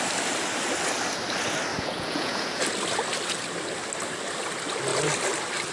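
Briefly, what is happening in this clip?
Shallow rocky river rushing and splashing over stones, a steady noise of flowing water with a few small clicks.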